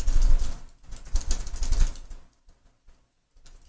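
Typing on a computer keyboard: a quick, dense run of keystrokes for the first couple of seconds, then a few scattered, quieter ones.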